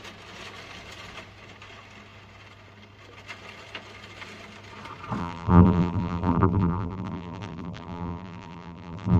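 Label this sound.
thunderstorm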